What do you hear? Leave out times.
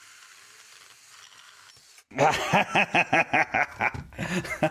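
Bosch EasyCut 12 NanoBlade cordless mini chainsaw cutting through an aluminium extrusion: a steady hiss with a faint motor tone underneath.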